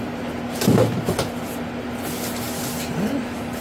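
A loud thump about a second in, followed by a few lighter knocks, as foam airplane parts are handled and lifted out of a cardboard box. A steady low hum sits underneath.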